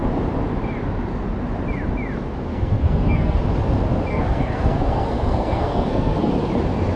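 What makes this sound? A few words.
traffic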